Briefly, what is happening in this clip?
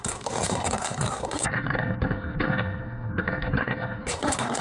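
Balls rolling and rattling through the clear plastic tubes, chutes and funnel bowl of a magnetic-tile marble run, a continuous clatter of small plastic clicks that changes character several times.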